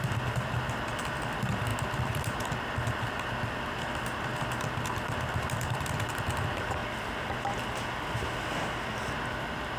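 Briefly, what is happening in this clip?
Typing on a computer keyboard: uneven bursts of keystrokes with short pauses between them, over a steady low hum.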